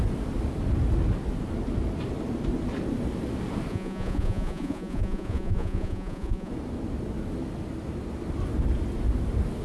中華路四段567巷, Xiangshan Dist., Hsinchu City - near to the railroad tracks
wind, The train passes by, Next to the railroad tracks, The sound of the plane, Zoom H2n MS+XY
Xiangshan District, Hsinchu City, Taiwan, 30 August